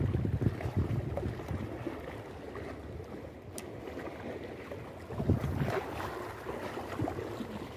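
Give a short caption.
Wind buffeting the microphone over sea water lapping below, a rough, gusty rumble.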